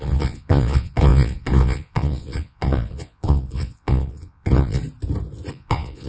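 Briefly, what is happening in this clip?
Bar soap being grated on a small stainless steel box grater.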